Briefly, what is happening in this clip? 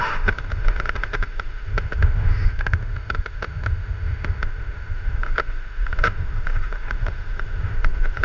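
Mountain bike clattering over a rough, rocky trail, with many sharp knocks and rattles as the wheels hit stones, over a steady low rumble of wind on the helmet-mounted camera.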